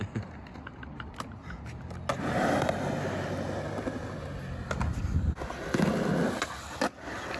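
Skateboard wheels rolling on concrete, broken by several sharp clacks of the board striking the ground, the loudest about two and a half seconds in and near the end.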